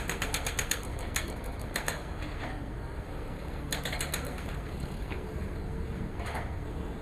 No., Liáoníng St, Taipei, Taiwan - construction
Taipei City, Taiwan, November 2012